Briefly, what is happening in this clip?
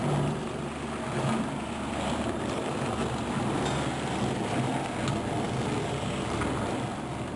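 Mainca CM-41 bowl cutter running, its knives spinning through meat paste in the turning bowl.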